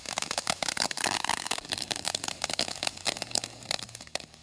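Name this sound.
firework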